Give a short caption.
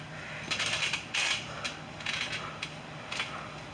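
Backyard trampoline's steel springs and mat creaking and clinking in short, irregular bursts as two people shift their weight and grapple on it.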